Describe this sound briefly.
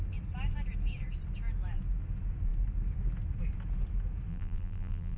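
Steady low rumble of a car's engine and tyres heard inside the cabin as it drives slowly.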